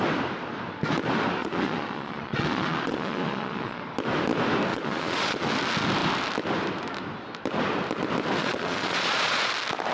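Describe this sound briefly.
Fireworks display: aerial shells bursting one after another, with sharp bangs over a continuous crackle.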